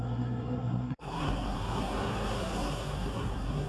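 Steady engine hum and road noise of a car driving along a highway, heard from inside the cabin. There is a brief sudden drop-out of the audio about a second in.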